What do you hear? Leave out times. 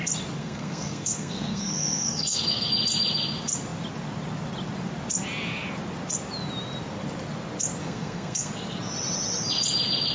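Birdsong.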